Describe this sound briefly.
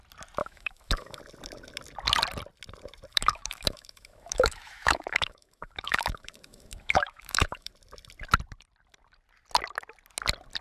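Water gurgling and sloshing heard through the waterproof housing of a submerged camera.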